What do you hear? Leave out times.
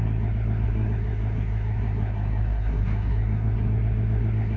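Hitachi hydraulic excavator's diesel engine running steadily.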